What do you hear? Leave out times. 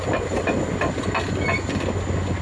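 Komatsu crawler dozer's diesel engine running steadily under load as it drags a deep plow through the soil.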